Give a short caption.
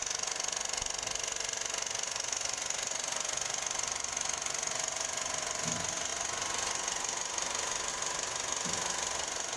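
Cinema film projector running with a steady mechanical noise while its film reels turn.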